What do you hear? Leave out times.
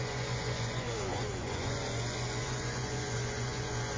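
Chainsaw cutting through a thick wooden beam, its engine revving up and dropping back again and again.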